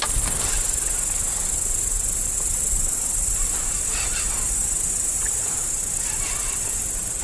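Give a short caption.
Steady high-pitched chirring of insects, crickets or grasshoppers.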